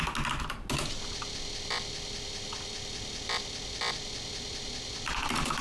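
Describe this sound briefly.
Rapid typing on a computer keyboard.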